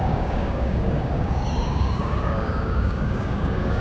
neoscenes: uni quad with ravens